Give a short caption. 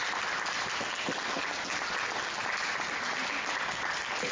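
Audience applauding: many hands clapping at a steady level.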